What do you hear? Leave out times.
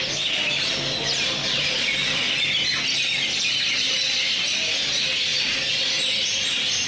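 Myna birds chattering: a dense, continuous twittering of short calls that keeps going without a break.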